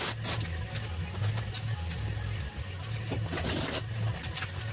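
Short, harsh bursts of hand-tool noise, each under half a second, one right at the start and a longer one about three and a half seconds in, with fainter ones between, from work on a Yamaha Phazer snowmobile engine being bolted into an ultralight's motor mount. A steady low hum lies beneath.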